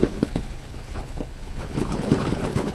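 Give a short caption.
Jeep Gladiator crawling over rock: the engine runs low and steady under repeated sharp knocks and cracks from the tyres and underbody on the stone.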